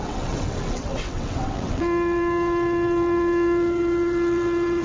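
Metro train carriage running with a steady rumble. About two seconds in, a loud, steady warning tone sounds for about three seconds and cuts off suddenly.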